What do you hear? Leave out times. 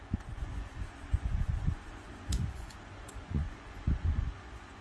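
Plastic model kit parts being handled and worked by hand on a desk: a run of dull knocks and handling noise with a couple of sharp plastic clicks, over a steady low hum.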